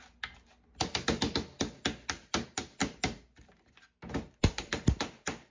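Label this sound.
spoon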